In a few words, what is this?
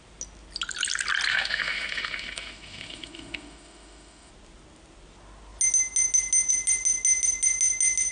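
hand bell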